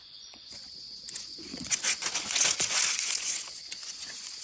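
Dry leaf litter rustling and crackling for a couple of seconds as someone picks through it for mushrooms, starting about one and a half seconds in, over a steady high drone of insects.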